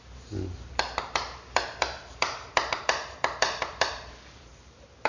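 Chalk tapping and scraping on a chalkboard as a circuit diagram is drawn: a run of sharp clicks, about three a second, then one more near the end.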